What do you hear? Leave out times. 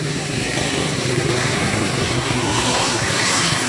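Motorcycle engines running.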